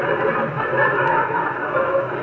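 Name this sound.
audience laughter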